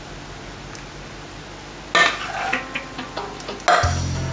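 Metal ladle clinking against a stainless steel soup pot, two sharp clinks with a short ring, about two seconds in and near the end.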